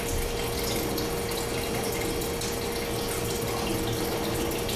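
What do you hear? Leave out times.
Steady hiss with a constant mid-pitched hum and scattered faint clicks: background noise with no distinct event.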